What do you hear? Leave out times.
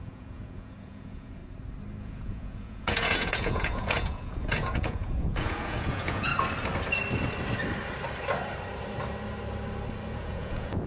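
John Deere 2510H anhydrous ammonia applicator towing its nurse tank across a field: a steady low rumble.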